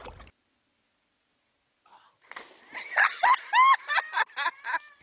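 After a short gap of silence, excited high-pitched cries and yells, their pitch arching up and down, come in quick succession with a few sharp cracking knocks among them, then stop shortly before the end.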